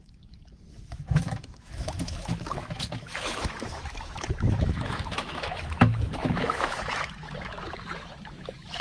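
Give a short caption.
Shallow seawater splashing and sloshing irregularly as long-handled scoop nets are moved through it, with a few sharp knocks.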